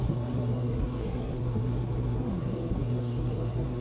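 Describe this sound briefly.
Steady low hum of running industrial machinery with a faint thin whine above it and a few light ticks.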